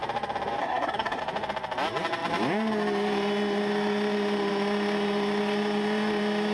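Several 85cc two-stroke motocross bike engines revving on the start line, their pitches rising and falling. About two and a half seconds in, the nearest bike's engine sweeps up and is held at a steady high pitch, throttle held open ready for the start.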